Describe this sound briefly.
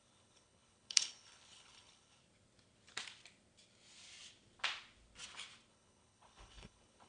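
Cardstock pieces being handled on a cutting mat: scattered sharp taps and short scratchy rustles as the paper is lifted, slid and pressed down, with a pen-like tool worked along the edges.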